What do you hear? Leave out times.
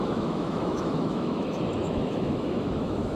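Surf washing up on the beach, with wind rushing over the microphone: a steady, dull rush that gets louder just as it begins.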